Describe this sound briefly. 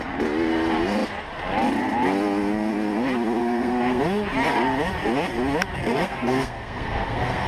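85cc two-stroke motocross bike engine heard close up on board, revved hard.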